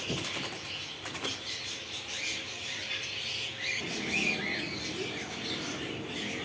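Rose-ringed (ring-necked) parakeet beating its wings in a wire cage, a quick flurry of wing flaps in the first second and a half. Short bird chirps come in faintly near the middle.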